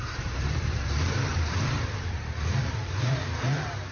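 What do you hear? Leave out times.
GM Performance crate 350 small-block V8 idling low and cold, about 600 rpm, with a steady rumble through its exhaust.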